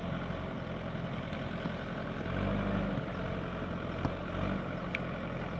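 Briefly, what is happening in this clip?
JCB backhoe loader's diesel engine idling steadily, with a couple of sharp knocks.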